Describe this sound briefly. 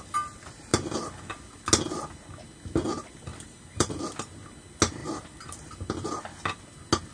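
Wooden stirring stick knocking and scraping against a metal cooking pot in irregular clinks, many with a short metallic ring.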